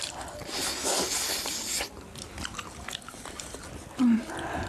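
Biting into and chewing crispy battered fried chicken close to the microphone, with one loud crunch about a second in followed by quieter chewing and small crackles.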